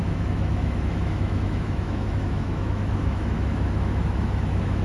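Steady low drone of heavy diesel mining machinery: a Cat 6020 hydraulic mining excavator running under load as it swings a bucket of coal, alongside a haul truck.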